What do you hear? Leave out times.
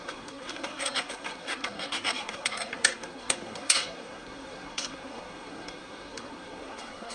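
Small metal clicks, rattles and scrapes of bolts being worked by hand into the hub of a steel wheel rim.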